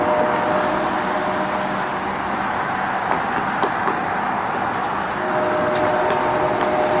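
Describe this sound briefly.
Loaded stone hopper cars rolling away over the rails: a steady rumble of wheels and trucks on the track, with brief thin wheel squeals now and then.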